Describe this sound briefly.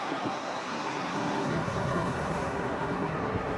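Steady highway traffic: a continuous wash of cars and trucks passing on a multi-lane road.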